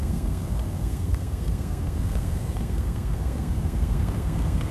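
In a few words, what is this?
car interior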